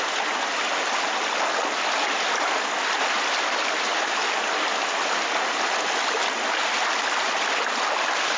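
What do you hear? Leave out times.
Water lapping and splashing in a steady wash.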